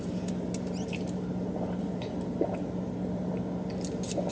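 Soft sipping through a plastic straw from a cup of soy milk, with a few faint small clicks, over a steady low hum.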